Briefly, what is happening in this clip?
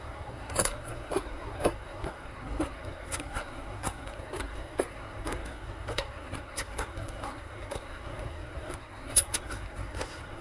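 Close-miked eating of instant noodles in soup.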